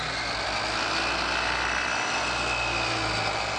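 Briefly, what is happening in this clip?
Electric miter saw (chop saw) motor spinning up with a rising whine, running steadily.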